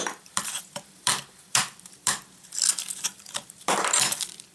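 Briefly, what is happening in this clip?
Metal pliers clinking and scraping against ceramic tiles and charred, melted plastic, with tile pieces knocking together as the debris is picked apart.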